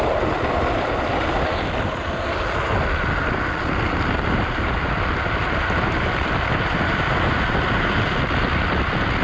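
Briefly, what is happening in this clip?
Steady rush of wind buffeting a GoPro microphone on a drift trike speeding downhill, mixed with the hiss of its wheels sliding on wet asphalt.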